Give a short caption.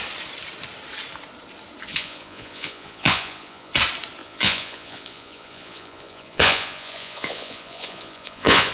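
Axe chopping wood.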